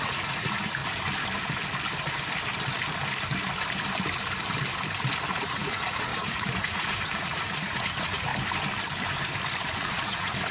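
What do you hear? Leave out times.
Steady trickling water of a koi pond, with one or two faint splashes from the water's surface.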